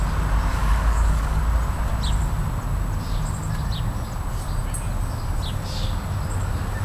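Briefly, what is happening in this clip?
Outdoor ambience in a town park: a steady low rumble with a wash of noise, and short high bird chirps scattered throughout.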